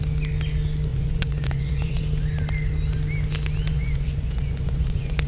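Small fire crackling with irregular sharp pops as the fire cake burns under a foil-covered pot, over a steady low hum. Birds chirp in the background, with a short high trill about three seconds in.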